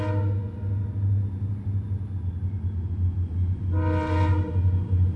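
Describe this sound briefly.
EMD diesel locomotives approaching with a deep, steady engine rumble.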